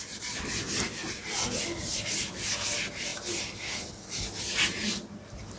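Chalkboard duster wiping a blackboard in quick back-and-forth strokes, about three a second, stopping a little after four and a half seconds in.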